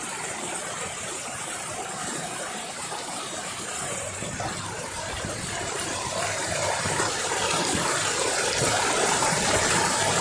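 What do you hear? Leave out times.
Mountain stream rushing over rocks.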